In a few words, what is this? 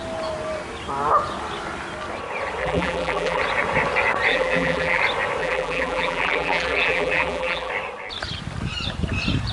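waterfowl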